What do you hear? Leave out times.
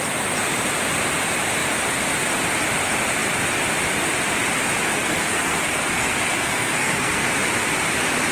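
Water overflowing a dam spillway and a low weir and rushing over the rocky streambed below: a steady, even rush.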